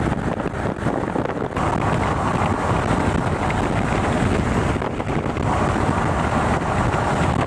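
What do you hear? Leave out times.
Steady rush of road and wind noise from a moving car, with wind buffeting the microphone.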